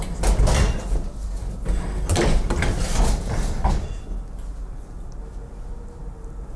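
A portable dishwasher being pushed across a kitchen floor on its casters: a few knocks and bumps as it is handled, then a quieter low rolling rumble.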